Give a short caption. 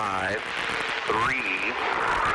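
Landing height callouts ('five', 'three') over a hissing radio channel.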